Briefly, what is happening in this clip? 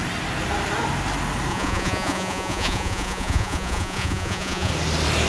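Steady low rumble of roadside traffic, with a few light clicks.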